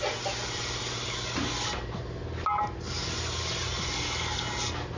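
A flat granite slab rubbed across the machined aluminium deck of a Toyota 7M cylinder head, lapping off the machining burr and tool marks. It is a dry scraping in two long stretches of about two seconds each, with a short knock between them.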